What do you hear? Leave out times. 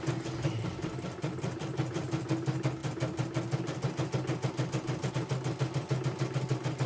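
Computerized home embroidery machine stitching a design: a steady motor hum under a rapid, even needle-stroke rhythm. It is running smoothly, with no trouble, after repair of a bobbin case that kept jumping.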